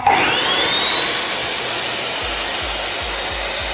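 Ryobi EMS254L 2000 W sliding mitre saw switched on: the blade spins up, its whine rising over the first second, then runs at speed with a steady high whine.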